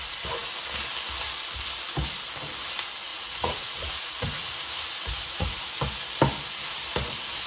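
Broccoli florets sizzling in oil in a hot non-stick frying pan, with a spatula repeatedly knocking and scraping against the pan as they are stirred.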